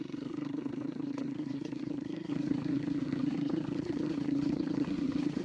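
Honda CRF250L dirt bike's single-cylinder four-stroke engine running steadily under light throttle while the bike rolls along, its exhaust loud; the engine note gets louder about two seconds in as the throttle opens.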